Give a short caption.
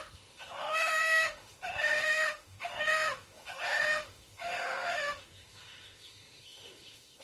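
Chicks peeping and chickens clucking softly.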